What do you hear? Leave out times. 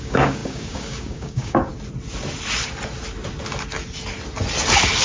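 A few light knocks of craft supplies being set down on a wooden tabletop.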